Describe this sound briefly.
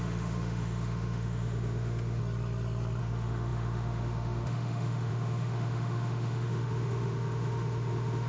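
Nissan RB25DET turbocharged straight-six in an S15 Silvia idling steadily, running after its first start-up in nine months.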